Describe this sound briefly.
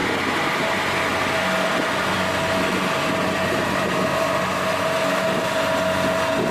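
Kubota combine harvester running steadily while cutting rice: a steady diesel engine drone mixed with the noise of the cutter and threshing gear, with a steady higher whine joining in the later part.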